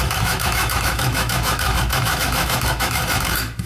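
A bare hacksaw blade, worked by hand, sawing through a seized bolt with quick, even back-and-forth rasping strokes that stop near the end. The bolt is being cut off because it is corroded fast and will not unscrew.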